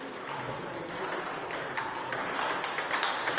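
Celluloid-type table tennis ball clicking sharply off the bats, the table and the floor in a string of single ticks, irregularly spaced about half a second to a second apart.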